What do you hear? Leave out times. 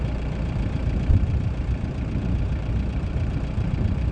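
A 4x4's engine running steadily at idle, a low rumble with small rises and falls.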